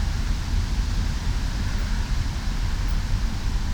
04:00 Berlin, Alt-Friedrichsfelde, Dreiecksee - train junction, pond ambience
Deutschland, 31 August 2021